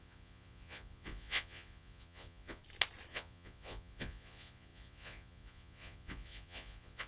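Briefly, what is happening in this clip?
Clear slime with eyeshadow and glitter mixed in, squeezed and kneaded by hand, giving irregular sticky crackles and pops.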